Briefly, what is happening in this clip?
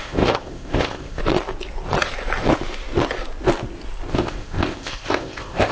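Crushed matcha ice being bitten and chewed, a steady, dense run of rapid crunches.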